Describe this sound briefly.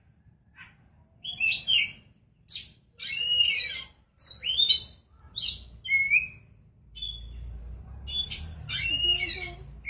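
Oriental magpie-robin (kacer) singing in full voice.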